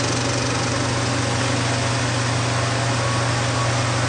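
Cinema film projector and its platter system running, a steady mechanical whir over a low hum.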